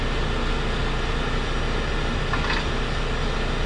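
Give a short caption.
Steady machinery noise of a ship's engine room: a constant low hum and hiss from running plant and ventilation.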